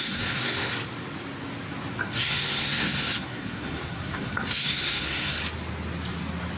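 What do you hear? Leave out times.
Cordless drill-driver running screws in an electric scooter's deck.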